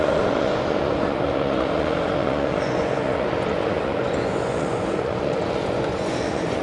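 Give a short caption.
ACA Banshee outdoor warning siren sounding its test signal, a steady chord-like tone whose pitch sags slightly.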